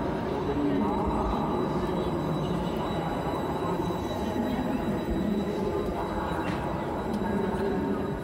milan train station - walking on platform
milano train station platform